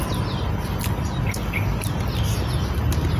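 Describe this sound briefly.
Small birds chirping, a steady run of short, falling calls, with a few sharp clicks.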